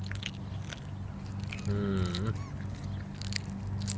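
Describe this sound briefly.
Eight-week-old Border Collie puppy chewing a fresh trout: irregular crunching and sharp clicks of its teeth working through the fish.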